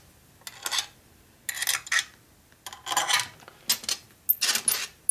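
A handful of steel cam cover screws clinking and rattling together in the hand as they are picked through and set into the cover, in short irregular bursts of metallic clatter, with a few bright rings near the end.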